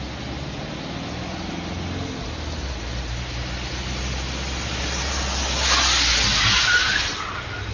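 Mahindra Scorpio diesel SUV driving on a wet road with a steady low engine hum, then a loud hiss of tyres on wet tarmac for about a second and a half, with a faint short squeal, as it brakes hard to a stop from 60 km/h.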